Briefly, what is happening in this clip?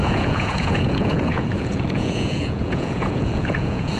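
Wind rumbling on the microphone, with choppy water slapping and splashing against a kayak hull.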